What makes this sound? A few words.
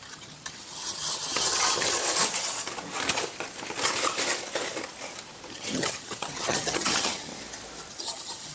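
paper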